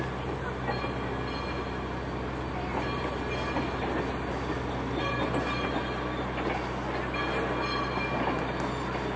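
Train approaching on the track: a steady rolling rumble with wheels clicking over the rail joints and a faint thin squeal now and then.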